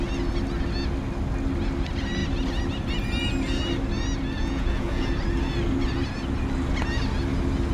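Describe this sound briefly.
A boat engine idles with a steady low hum as the boat creeps in toward the ramp, while birds give many short, repeated calls overhead.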